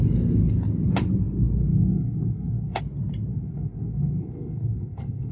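Sharp plastic clicks from a Canon MG2570S printer's ink cartridges and carriage as the cartridges are unclipped by hand: two clear clicks, about half a second in and about two and a half seconds in, then a few softer ticks near the end, over a steady low hum.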